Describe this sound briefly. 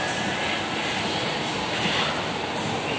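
Hitachi escalator running steadily while being ridden, the moving steps giving a continuous mechanical rolling drone with no distinct knocks or squeals.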